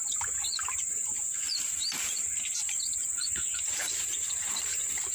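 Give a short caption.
Steady high-pitched insect chorus, like crickets, with scattered bird chirps and a few sharp clicks.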